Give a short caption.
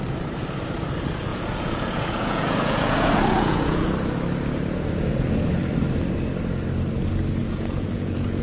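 Steady wind rush on the microphone of a moving rider.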